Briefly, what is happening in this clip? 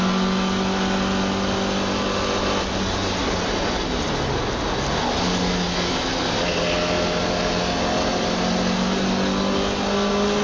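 FiA-spec MGB race car's four-cylinder B-series engine running hard at racing speed, heard from on board. The engine note climbs through the revs and drops sharply several times as the driver shifts gear and brakes for corners.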